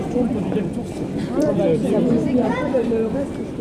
Chartres, France - Street ambiance
Rue Noël Ballay - This artery is one of the main shopping streets of the city. Walkers go quietly, sometimes with rather amused discussions. A tramp and his dog wait in front of an establishment. Everyone knows the guy, this causes him plays nothing and chats a lot. But on the other hand, as soon as he begins to play the guitar, and to... whistle (we will describe the sound like that), we quickly run away !
December 2018